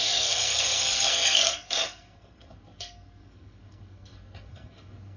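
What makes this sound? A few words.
power tool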